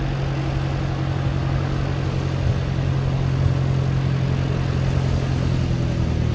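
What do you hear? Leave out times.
Cessna 172 light aircraft's piston engine and propeller running at low taxi power, a steady engine note.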